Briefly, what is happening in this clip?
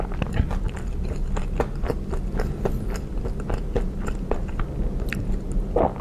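Chewing a mouthful of poutine (fries and cheese curds in gravy).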